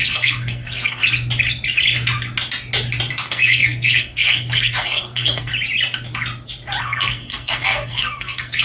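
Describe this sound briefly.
Pet budgerigars (parakeets) chattering and warbling without a break, a dense stream of quick chirps, squawks and clicks, over a steady low hum.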